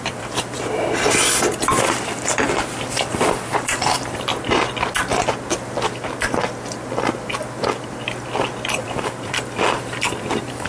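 Close-up chewing of a mouthful of food topped with kimchi and cucumber: irregular crisp crunches and wet smacks, a couple a second, starting about one and a half seconds in.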